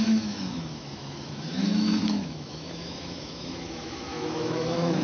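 Quadcopter's brushless motors and propellers humming in flight, the pitch swelling and falling twice as the throttle changes, with a faint high whine over it; a sharp click near the end.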